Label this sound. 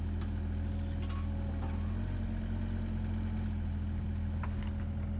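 excavator engine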